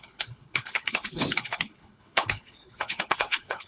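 Quick runs of light clicks from calculator keys being pressed, punching in a multiplication: a dense run in the first half, a short pause, then another run near the end.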